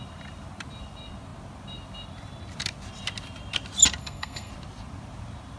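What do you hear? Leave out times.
Plastic CD jewel case handled and opened.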